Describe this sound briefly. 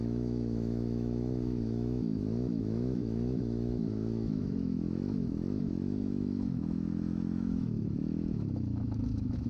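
Regulmoto Seven Medalist 150E pit bike's single-cylinder engine running under way.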